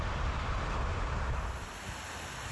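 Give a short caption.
Wind buffeting the microphone as a heavy low rumble, over a steady hiss of rain falling on pond water.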